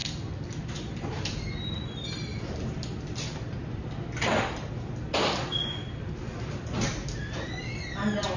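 Crab legs being cracked and picked apart by hand, with small scattered clicks and snaps and two louder cracks about four and five seconds in.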